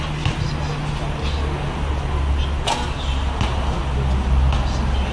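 A basketball thudding on a concrete court: five sharp single hits at uneven intervals, over a steady low hum.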